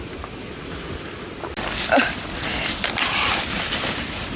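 Insects chirping in a steady pulsing rhythm, which stops abruptly a little under two seconds in. Then a short, loud cry slides down in pitch, followed by a few sharp clicks and light rustling.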